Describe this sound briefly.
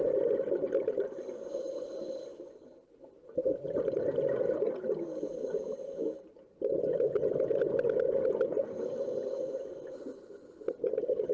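Scuba diver breathing through a regulator underwater.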